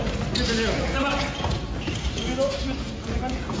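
Basketball practice on an indoor court: a ball bouncing amid players' voices and calls across the hall.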